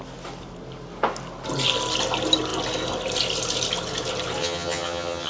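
A steady stream of running water, a hissing trickle that starts about two seconds in and sounds like someone peeing. A single click comes just before it.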